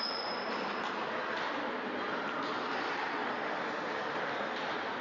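Table tennis balls clicking irregularly off tables and paddles from several games at once in a gym hall, over a steady background of voices.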